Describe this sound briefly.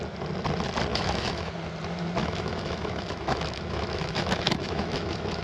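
Ride noise from an Unagi electric scooter moving along a street.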